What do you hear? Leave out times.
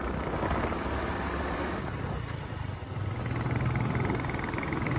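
Royal Enfield Himalayan motorcycle's 411 cc single-cylinder engine running on the move, with road noise.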